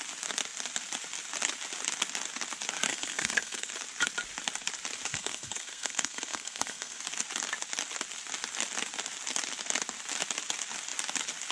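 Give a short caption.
Heavy rain pattering steadily on the wet forest floor and surrounding foliage. A few louder knocks of split kindling sticks being handled and laid down stand out over it.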